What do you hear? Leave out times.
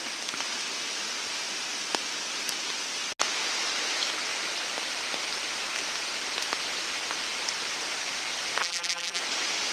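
Steady hiss of water still dripping from wet tree branches after rain, with a scattered handful of louder single drops tapping on the tarp.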